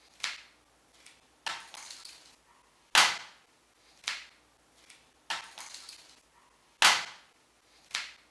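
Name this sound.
knocks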